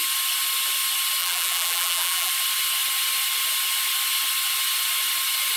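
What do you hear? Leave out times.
Parkside Performance PSBSAP 20-Li A1 brushless cordless drill running in first gear at low speed, a thin twist bit that is not very sharp cutting into 5 mm thick steel.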